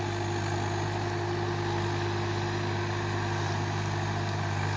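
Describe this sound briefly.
Swaraj 855 FE tractor's diesel engine running hard under the load of a heavily laden sugarcane trailer.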